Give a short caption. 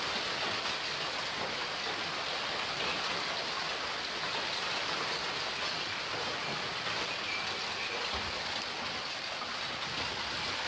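Hailstorm: hail and rain pelting the street and parked cars in a dense, steady hiss and patter that does not let up.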